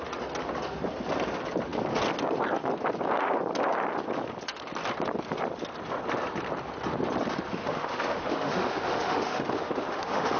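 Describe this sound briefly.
Tow vehicle jolting across rough grass: continuous rattling and knocking, with voices over it.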